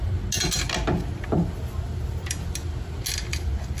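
Small metal clicks and light scrapes as a chrome license plate bracket and its mounting bolts are handled and fitted by hand, with a quick cluster of clicks about half a second in and single clicks after.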